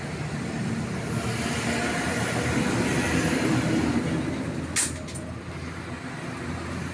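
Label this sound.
vehicle horn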